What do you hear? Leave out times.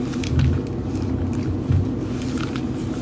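Apples being set down one by one on a granite countertop: a few soft, dull thumps and light knocks, over a steady low hum.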